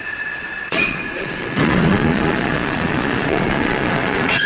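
Heavy metal parts knocking and clanking against the cast pump casing, over a continuing rumble of machinery. A loud knock comes about one and a half seconds in and another near the end, after a faint steady whine at the start.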